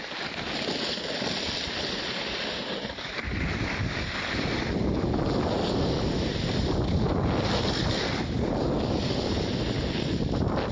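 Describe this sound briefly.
Wind buffeting the microphone of a camera moving fast down a ski slope, a loud, gusty rumble.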